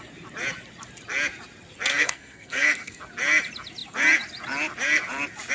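A duck quacking over and over in an even series, about one quack every 0.7 seconds, starting about half a second in and getting louder over the first couple of seconds.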